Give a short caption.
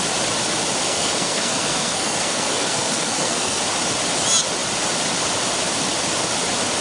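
Steady rush of a shallow mountain stream cascading over a rock slab.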